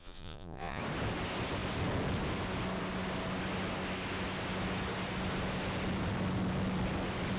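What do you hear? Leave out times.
Electric motor and propeller of a Parkzone Radian Pro glider heard on board.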